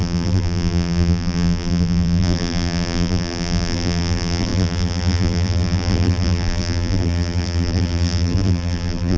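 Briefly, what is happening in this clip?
A Volkswagen Syncro van's engine running as it drives, heard from inside the cabin.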